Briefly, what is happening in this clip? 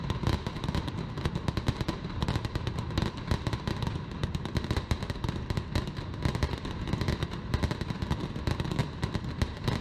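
Mascletà: a dense, unbroken barrage of gunpowder firecrackers (masclets) going off in rapid succession, one crack piling on the next with no pause.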